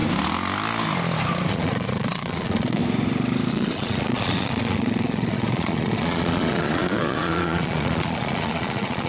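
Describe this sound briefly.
Classic Honda trials motorcycle engine running at low revs, its note rising and falling with short blips of throttle as the bike is ridden slowly over rocks.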